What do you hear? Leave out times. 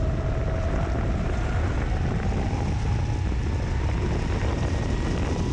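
Racing go-kart engine heard from on board at full race pace, its note climbing slowly along the straights and dropping back into the corners.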